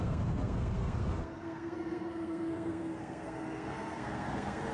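Mercedes Actros lorry's 10.7-litre diesel engine pulling hard under acceleration with a heavy low rumble. About one and a half seconds in, the sound drops abruptly to a lighter running note, with a steady hum held for about two seconds.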